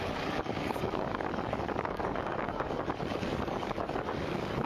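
Steady loud wind noise buffeting the microphone, a rough rushing rumble.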